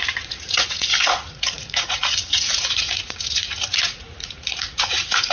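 Small scissors snipping through clear plastic wrapping on a jar, and the wrapping crinkling and tearing as it is pulled away, in soft, irregular crackles with a few sharper snaps.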